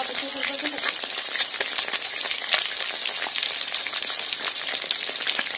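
Bat fish steaks shallow-frying in hot oil in a pan: a steady sizzle with dense crackling spatter.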